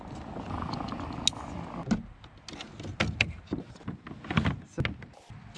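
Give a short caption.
Hard plastic and metal kayak fittings being handled.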